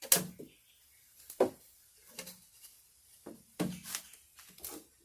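Flathead screwdriver prying at a riding mower's ignition switch in its plastic dash panel, working the switch's retaining clip loose. It makes a series of irregular sharp clicks and scrapes, about one a second, the loudest under half a second in.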